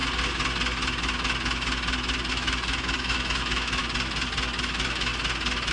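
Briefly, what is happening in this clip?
Old tractor diesel engine running, heard from inside the cab.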